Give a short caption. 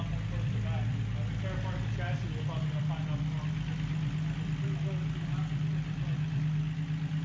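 Turbocharged 24-valve VR6 engine in an Audi S4, freshly started.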